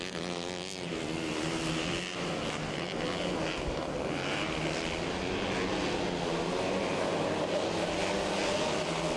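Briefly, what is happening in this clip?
Several modified four-stroke underbone (bebek) grasstrack motorcycles racing, their engines revving up and falling back over and over, several at once.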